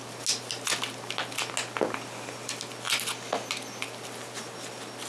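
A metal tool picks and scrapes at the hard potting compound inside a plastic LED bulb base, prying it out to free the driver. It makes irregular sharp clicks and crunches, about a dozen in all, as the compound cracks away.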